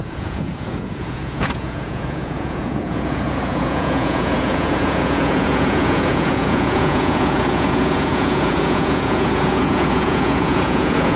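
Chevrolet 454 big-block V8 in a motorhome, carbureted, running steadily. One sharp knock about one and a half seconds in, then the engine sound grows louder about three and a half seconds in and holds there. The owner says a slight exhaust leak where the manifolds meet the front pipe can be heard a little.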